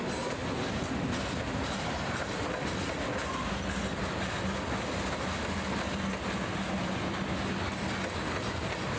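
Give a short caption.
Coal train's open-top coal cars rolling past close by: a loud, steady rumble and rattle of steel wheels on the rails.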